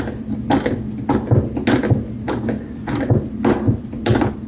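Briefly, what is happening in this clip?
Screws being driven by hand with a screwdriver into a steering wheel's plastic control housing.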